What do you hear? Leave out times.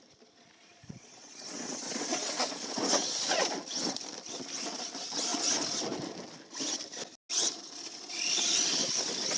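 Brushless electric motor (Tekin Pro-4 4000kv) of a radio-controlled monster truck whining in repeated bursts of throttle, with tyres scrabbling and spraying dirt and gravel.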